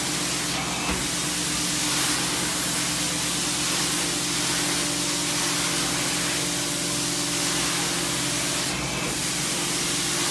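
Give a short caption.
Truckmount carpet-cleaning wand spraying hot water into the carpet and sucking it back up: a loud, steady hiss of spray and rushing vacuum air, with a steady hum underneath.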